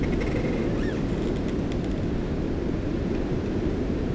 Luttons, UK - Humpback tree ...
Branches rubbing and creaking in a gale ... lavalier mics in a parabolic ...
Malton, UK, 29 January 2016, ~09:00